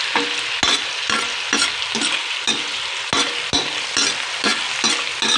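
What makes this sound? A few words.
frying pan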